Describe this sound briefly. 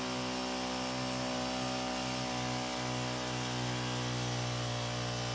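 Ozeam 1.3 hp kayak outboard's small engine starting and running, first idling.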